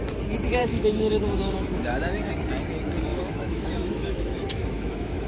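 Indistinct voices of people talking over a steady low rumble, with a single sharp click about four seconds in.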